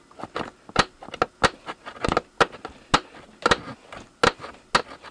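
Spark plug snapping as it fires from a Casoli 12-volt CDI and its ignition coil, fed by a battery pack that is running low. Sharp clicks come at irregular intervals, about two a second, with a few crowded together near the middle.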